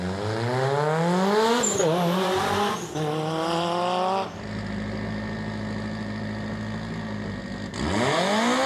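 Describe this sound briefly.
Hillclimb race car engines accelerating flat out. The pitch climbs through each gear and drops back at every upshift, over and over.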